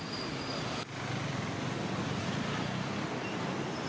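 Steady roadside traffic noise, an even rumble of passing vehicles.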